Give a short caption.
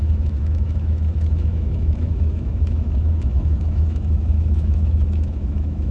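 Car driving slowly in traffic on a rain-wet street, heard from inside the cabin: a steady low engine and road rumble.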